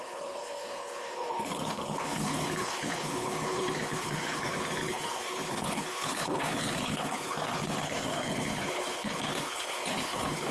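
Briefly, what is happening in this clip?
Electric hand mixer beating cream cheese in a glass bowl: a steady motor whine with the churning of the beaters and a few clicks.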